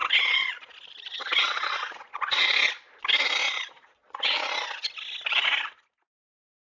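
An animal giving a run of about seven harsh, raspy screeching calls, each about half a second long, which stop a little past halfway through.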